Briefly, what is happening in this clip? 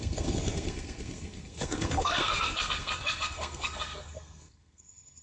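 Chickens startled into flight.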